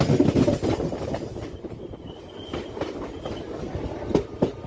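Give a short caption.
Passenger train coaches running through a junction, wheels clattering over rail joints and points.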